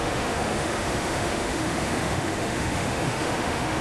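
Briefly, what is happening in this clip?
Dodge Power Wagon 360 V8 engine running on the last gasoline left in the carburetor after its fuel supply has been shut off, on the way to running out.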